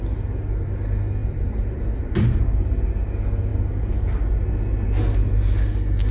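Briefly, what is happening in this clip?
Passenger lift car travelling between floors: a steady low hum and rumble from the drive and the ride, with occasional light clicks and knocks from the car and shaft.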